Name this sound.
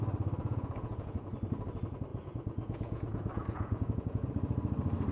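motorcycle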